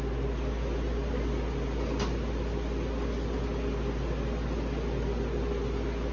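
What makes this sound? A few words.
machine hum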